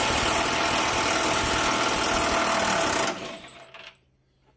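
Cordless impact wrench running continuously as it backs out a bolt from the lower control arm mounting bracket under a Chevy Trailblazer. It stops sharply a little over three seconds in, once the bolt is free.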